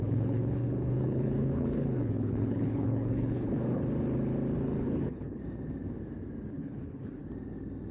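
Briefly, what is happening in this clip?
Honda Africa Twin motorcycle engine under way.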